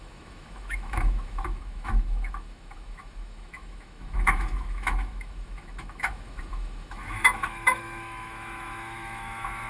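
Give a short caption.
Knocks, clicks and rustles of a pilot settling into the open cockpit of a Great Lakes biplane and pulling on a leather flying helmet and headset, with low thumps against the microphone.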